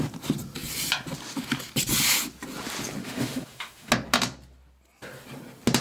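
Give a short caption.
Knocks, thuds and scraping as a washing machine is tipped back and a flat base panel is handled and pressed into place on its underside.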